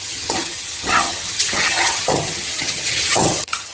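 Sliced boiled eggs and onion masala sizzling in a nonstick frying pan while a spatula stirs and scrapes them, several scraping strokes over a steady frying hiss. The sound drops low near the end.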